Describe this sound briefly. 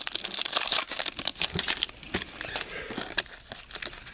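Foil trading-card pack torn open and its wrapper crinkled.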